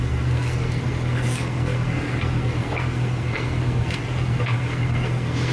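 Chewing of crispy lemon pepper fries dipped in cheese sauce: soft, irregular crunches and mouth clicks about once a second, over a steady low hum.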